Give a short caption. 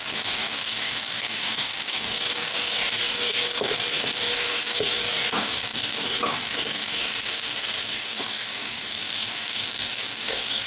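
Egg-battered fish fillets (saengseon-jeon) sizzling in oil on a griddle, a steady high hiss. It is broken by a few sharp clicks and scrapes of a spatula turning them.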